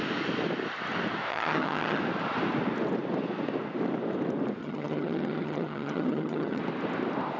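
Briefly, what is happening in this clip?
Boeing 737-800's CFM56 jet engines in reverse thrust on the landing roll-out on a wet runway.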